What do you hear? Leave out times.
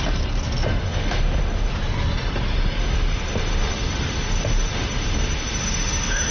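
Russian passenger coaches rolling past slowly as the train arrives, with a steady rumble and irregular clacks of wheels over rail joints.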